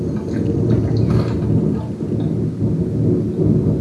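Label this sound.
bathing bird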